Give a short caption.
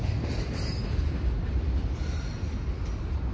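Double-stack container well cars of a freight train rolling past close by, a steady low rumble of steel wheels on the rails. Several brief high-pitched wheel squeals come through as the cars take the curve.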